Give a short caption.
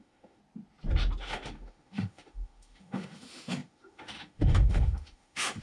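Scattered knocks, clicks and rustling of a man and a Weimaraner moving about on a blanket-covered sofa.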